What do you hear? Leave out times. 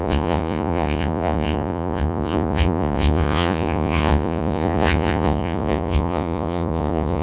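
Close-miked crunching and chewing of crispy fried chicken batter: many sharp crackles as the crust is bitten and chewed, over a steady low background hiss.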